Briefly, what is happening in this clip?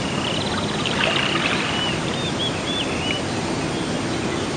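Birds singing.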